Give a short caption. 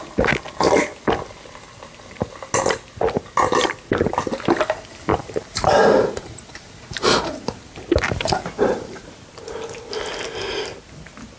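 Dark fizzy soda (cola) poured into a glass mason jar packed with ice.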